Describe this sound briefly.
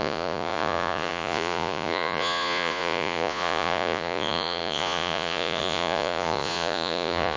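Badminton play in a large gym: sneakers squeaking and feet landing on the hardwood court, with racket strikes on the shuttlecock, over a steady chatter of voices echoing in the hall.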